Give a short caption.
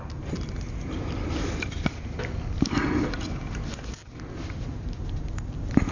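Screwdriver scraping and prying at lithium-ion cells wedged in the plastic cell holder of a Ryobi 40 V battery pack, with irregular clicks and clattering as the holder is handled.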